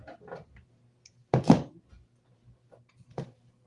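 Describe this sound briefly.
Pliers and a sheet-metal access cover clanking against the back panel of an electric range as the cover is fitted: soft handling rustle.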